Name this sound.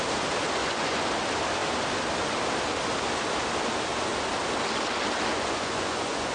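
waves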